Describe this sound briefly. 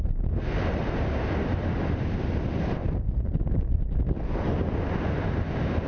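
Wind rushing over a skydiver's head-mounted camera microphone: a loud, steady hiss through freefall and on under the open parachute canopy, its high end thinning out at times.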